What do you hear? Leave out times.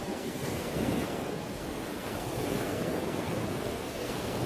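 Ocean surf breaking on a sandy beach.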